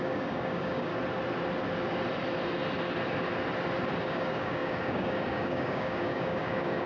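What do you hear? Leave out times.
Boeing 777-200LR's twin GE90 turbofan engines running at taxi power: a steady jet rush with a held whining tone through it.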